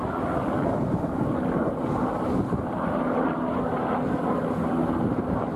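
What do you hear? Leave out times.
Sikorsky S-92 coastguard search-and-rescue helicopter flying low overhead: loud, steady rotor beat and turbine noise.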